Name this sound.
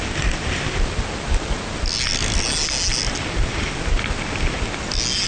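fishing reel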